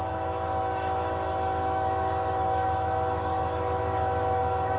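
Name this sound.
train horn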